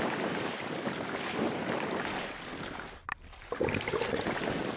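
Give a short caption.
Seawater splashing and churning at the surface, stirred up by fish feeding on bait, with wind noise on the microphone.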